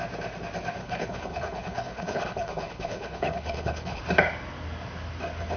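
Sterling silver piece being sanded by hand with a sanding stick: repeated rubbing strokes of abrasive on metal, with a sharp click about four seconds in.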